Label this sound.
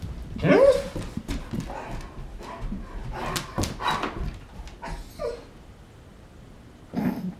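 dog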